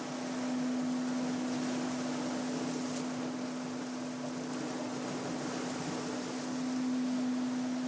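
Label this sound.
drone tone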